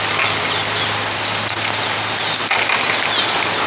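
A few sharp clicks and knocks over a steady low hum as a freshly hooked catfish is swung in on the line and grabbed by hand, with faint bird chirps.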